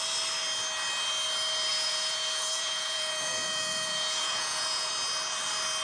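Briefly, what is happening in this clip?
Canless Air O2 Hurricane cordless electric air duster running at full power.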